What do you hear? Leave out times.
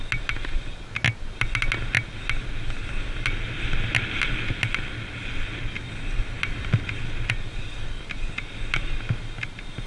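24-inch BMX race bike rolling fast over asphalt pumptrack rollers: steady tyre rumble and wind.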